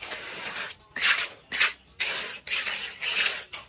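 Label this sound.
trowel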